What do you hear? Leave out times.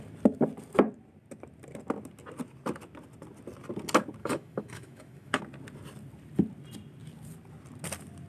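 Handling noise as a hair clipper and its packaging are taken in hand.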